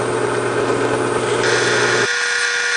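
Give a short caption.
Electric polishing motor spinning a cloth buffing wheel on a tapered spindle, running with a steady hum while a steel watch case and bracelet are buffed against it. The sound changes abruptly a few times.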